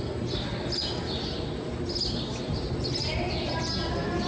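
Small birds chirping: repeated short, high chirps over a steady low background rumble.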